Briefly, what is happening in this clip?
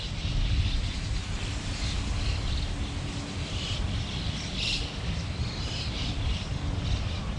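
Small birds chirping on and off, with short high calls scattered throughout, over a steady low outdoor rumble and a faint constant hum.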